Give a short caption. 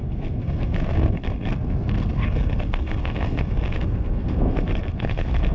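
Wind rushing over the microphone of a camera on a moving bicycle, a steady loud buffeting noise.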